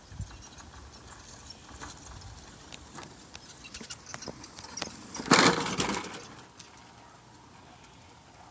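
Electric powerchair driving under remote control, its motors running as its wheels roll over dry grass and asphalt, with scattered clicks and a loud burst of noise about five seconds in.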